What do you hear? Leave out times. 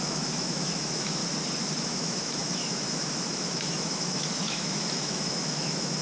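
Steady, high-pitched insect chorus, with a few faint clicks scattered through it.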